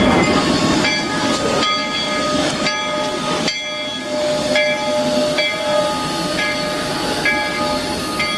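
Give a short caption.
1881 Baldwin steam locomotive No. 340 and its train rolling past.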